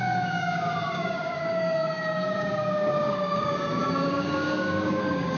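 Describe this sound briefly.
Fire engine siren heard from inside the cab.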